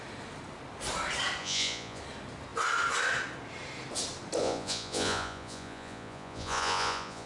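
A woman's sharp, forceful exhalations during a kickboxing drill of lunges, hook punches and sprawls: several hard breaths a second or so apart, the loudest about three seconds in.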